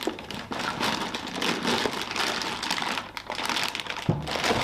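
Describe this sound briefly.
Plastic wrapping crinkling and rustling as a bagged telescope mount is lifted out of its case and set down.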